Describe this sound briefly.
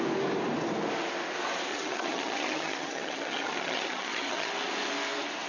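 A pack of dirt-track race trucks racing around the oval. Their engines blend into a loud, steady din with no gaps.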